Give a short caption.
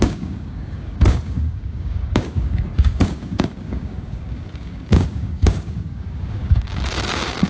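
Aerial fireworks display.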